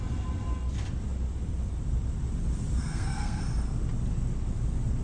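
Wind rumbling on the microphone as a Kintetsu electric train moves off past the platform end and fades away. A thin steady tone stops about half a second in, and a brief higher-pitched sound comes about two and a half seconds in.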